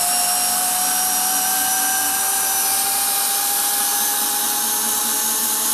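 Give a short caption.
Bosch 12-volt drill/driver running in reverse in low gear, steadily backing a long TimberLOK screw out of a wood stump; it needs speed one to pull this screw out. The motor whine is steady and rises slightly in pitch over the run.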